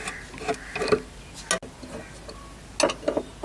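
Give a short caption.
Screwdriver working the screws of a gas hob burner, with irregular small metal clicks and taps.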